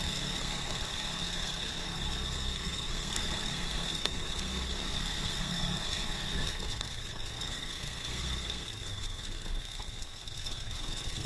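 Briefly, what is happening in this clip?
Engine of an all-wheel-drive 2x2 off-road motorcycle running at low revs, its pitch falling and rising several times as the throttle changes. A steady high-pitched whine sounds alongside it, with occasional knocks.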